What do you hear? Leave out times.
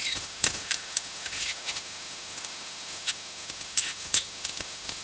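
Plastic Ziploc piping bag crinkling and clicking as leftover mousse is squeezed out of it into a glass bowl, with irregular sharp little ticks and light taps of plastic and glass.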